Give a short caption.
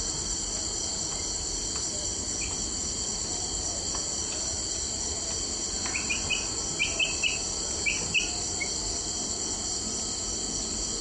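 Steady high-pitched insect chorus, crickets trilling without a break.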